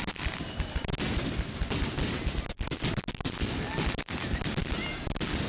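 Aerial firework shells bursting in quick succession: a dense run of loud booms and bangs, one hard on the heels of the next.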